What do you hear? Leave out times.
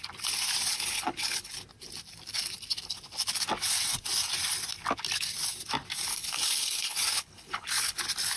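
Plastic parts of a Logitech M185 mouse being scrubbed clean, a faint rough rubbing in short, uneven strokes. A few sharp clicks and knocks of the parts are heard.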